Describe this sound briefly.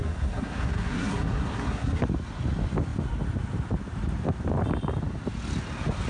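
Wind buffeting the microphone on a moving motorbike, in uneven gusts, over a steady low rumble of the bike and the road traffic around it.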